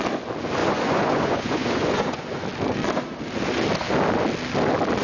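Steady rushing of wind buffeting the microphone, with a few faint pops of distant fireworks bursting.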